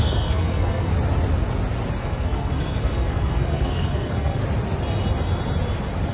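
Steady noise of a flooded city street: a continuous hiss of rain and water under a low rumble of traffic, with faint high tones coming and going.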